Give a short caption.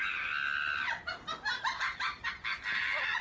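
Rooster and hens squawking and clucking, with a quick run of short scuffling sounds, as the rooster fights a dog through metal gate bars.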